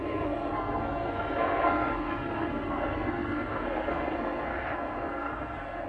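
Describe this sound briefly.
Rear distributed-power locomotive, a rebuilt GE AC44CW (Union Pacific CM44AC), working hard in notch 8 as it pushes a loaded grain train: its diesel engine screaming loudly, a steady whine of several held tones over a rumble.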